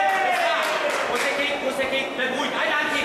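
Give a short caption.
Several men's voices shouting and calling out at once during a kickboxing bout, some calls held long, with a few faint sharp smacks of strikes landing.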